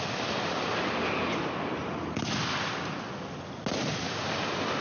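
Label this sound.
firework cake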